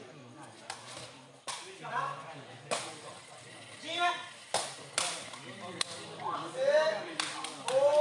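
A sepak takraw ball being kicked back and forth in a rally: about seven sharp cracks spread unevenly through the time, with people's voices calling out between them.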